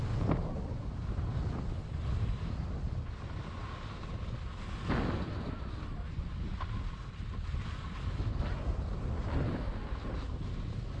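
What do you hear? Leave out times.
Wind buffeting the microphone during a ski run, a steady low rumble.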